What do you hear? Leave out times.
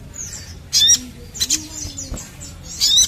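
Sunbird (sogok ontong) singing: high, sharp chirps and fast twittering trills that come in repeated loud bursts with short pauses between them.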